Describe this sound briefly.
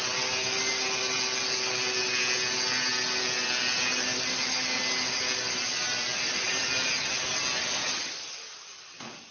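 A few light knocks.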